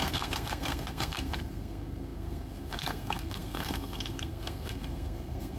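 Plastic pack of dry yeast crinkling in a hand as the yeast is poured out: a quick run of small crackles for the first second and a half, then a few more crackles about three to four seconds in.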